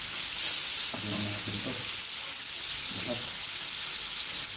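Pork belly, shrimp and beef sizzling steadily on an electric tabletop grill pan, a constant high frying hiss.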